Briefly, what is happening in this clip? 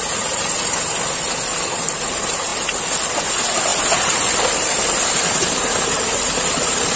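Water pouring out of a brick culvert's outlet and splashing down, a steady rush with a constant high-pitched hiss over it.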